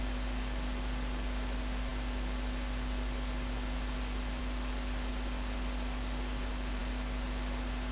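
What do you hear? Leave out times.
Steady low electrical hum with a fainter steady tone above it and a constant hiss, unchanging throughout.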